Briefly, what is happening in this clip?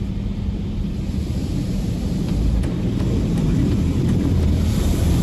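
Automatic car wash washing over the car, heard from inside the cabin: a steady, muffled rumble and hiss of water and soap on the body and glass.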